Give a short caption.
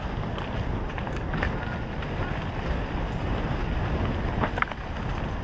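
Wind buffeting the microphone of a camera on a mountain bike riding fast down a forest trail, with the tyres rolling over leaf litter.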